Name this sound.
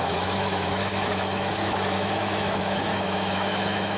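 engine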